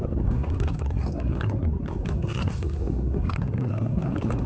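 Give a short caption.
Skating on black lake ice: a steady rush of wind on the microphone as the camera moves across the ice.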